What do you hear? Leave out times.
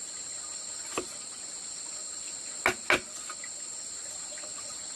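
A knife chopping and notching green bamboo poles in sharp knocks.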